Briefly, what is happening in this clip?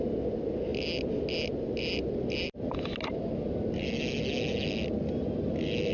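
A boat's motor running steadily at trolling speed, a low continuous hum.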